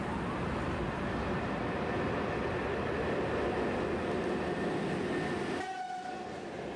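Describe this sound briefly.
Passenger train hauled by an EP1M electric locomotive passing at speed close by: a loud, steady rush and clatter of coach wheels over the rails.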